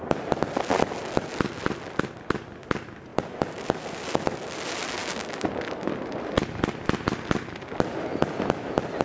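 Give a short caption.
Magnum Backfire Rudebox, a 100-shot compound firework cake, firing: launch shots and bursts in quick succession with stretches of crackling.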